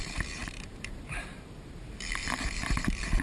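Irregular clicks and knocks from a fishing rod and reel being worked during a fight with a hooked shark, with a denser cluster a little after halfway.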